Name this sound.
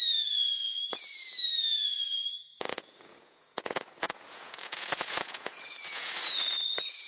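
fireworks cake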